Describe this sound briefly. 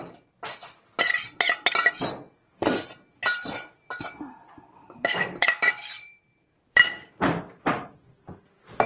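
Kitchen utensils and dishes clinking: an irregular run of sharp clinks, some of them ringing briefly.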